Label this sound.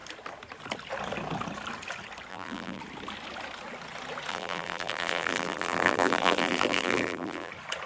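water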